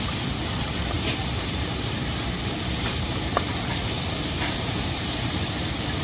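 Egg sambusas deep-frying in a pot of hot oil: a steady bubbling sizzle with an occasional faint pop.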